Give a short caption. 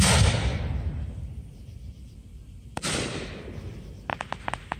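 Aerial fireworks shells bursting overhead.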